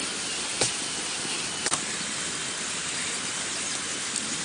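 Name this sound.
machete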